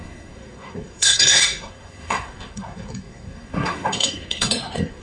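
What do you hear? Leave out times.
Metal tongs clinking against a plate and a glass jar, and the jar's lid handled: scattered light clicks and knocks.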